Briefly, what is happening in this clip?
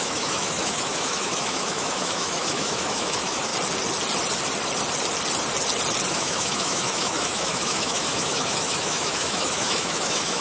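Steady rushing water: an even, unbroken hiss with no pauses.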